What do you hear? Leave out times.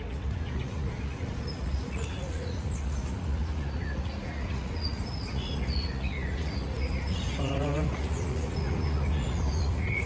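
Park ambience: birds chirping in the trees over the low steady rumble of street traffic.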